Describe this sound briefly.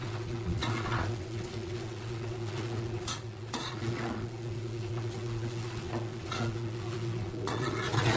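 Metal spatula scraping and clinking against an aluminium wok as fried rice is stirred and tossed, in irregular strokes over a steady frying sizzle. A steady low hum runs underneath.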